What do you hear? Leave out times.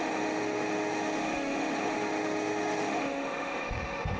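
Electric motor of a home-made milling head spinning a four-flute end mill in a collet chuck.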